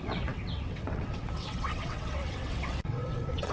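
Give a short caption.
Water in a metal pot heating on a portable gas stove, hissing and crackling as it comes toward the boil.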